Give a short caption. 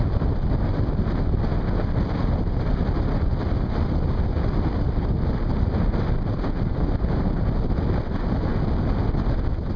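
Steady, loud wind noise buffeting the microphone of a camera on a moving vehicle, with vehicle and road noise mixed in underneath.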